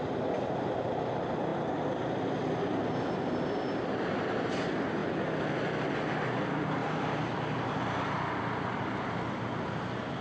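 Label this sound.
traffic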